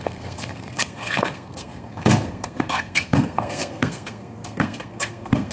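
Basketball bouncing on a concrete court as a player dribbles, the bounces coming irregularly a second or less apart.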